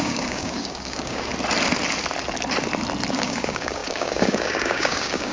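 Wet, soapy T-shirt being wrung out by hand, water dripping and splashing into a plastic washing tub in a patter of irregular drops.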